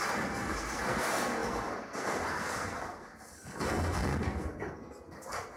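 Excavator's hydraulic demolition shear crushing and tearing metal tanks and warehouse debris: long loud stretches of crunching noise, with heavy thuds about three and a half seconds in and again near the end.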